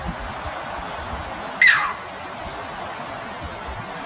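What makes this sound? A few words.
heron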